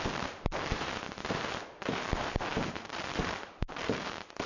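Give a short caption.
Consumer aerial firework cake firing.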